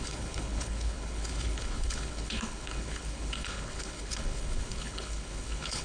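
Computer keyboard keystrokes, faint and scattered, a few clicks at a time with pauses between, as a line of C# code is typed.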